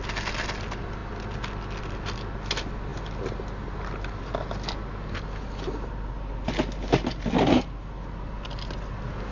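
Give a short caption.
Hands and tools working on a PlayStation console.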